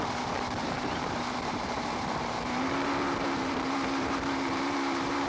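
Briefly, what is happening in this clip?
Motorboat engine running steadily at speed while towing, over the rush of the wake and wind on the microphone.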